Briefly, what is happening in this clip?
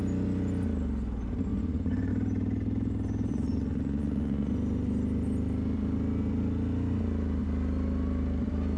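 CFMoto 1000 ATV's V-twin engine running under way.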